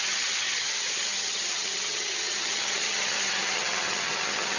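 Heavy Modified pulling tractor with four Brad Anderson V8 engines running flat out as it pulls the weight sled: a steady, even noise with a faint engine tone that comes in about a second in.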